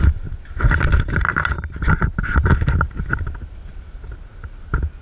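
Footsteps in loose sand mixed with the rustle and knocks of a hand-held camera being carried and then set down. It is busiest from about a half to three seconds in, then only a few single knocks, over a faint steady high tone.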